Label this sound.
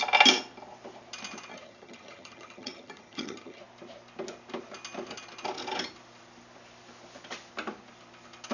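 threaded rod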